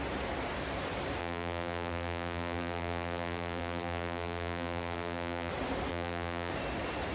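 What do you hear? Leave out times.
Shallow rocky river rushing over boulders in small rapids: a steady, even rush of water.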